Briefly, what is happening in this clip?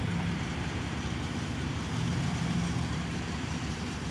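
Chevrolet Silverado 1500 pickup engine idling steadily, with a low even hum that grows gradually fainter.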